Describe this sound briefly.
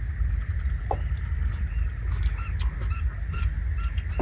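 A few separate sharp clinks of metal tongs against a metal cooking pot as food is served, over a steady low hum.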